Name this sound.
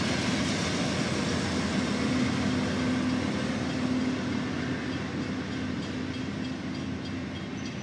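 freight train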